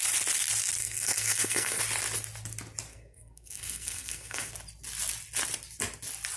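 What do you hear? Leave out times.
Plastic bubble wrap crinkling and polystyrene packing peanuts rustling and crunching as a hand rummages through a cardboard box.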